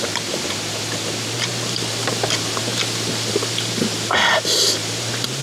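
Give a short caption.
Close-up eating sounds.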